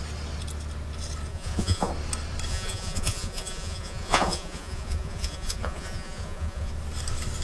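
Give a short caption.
Plastic cable ties being pushed through the holes of a metal mounting bracket and the bracket handled, giving scattered light clicks and clinks, a few sharper ones, over a steady low hum.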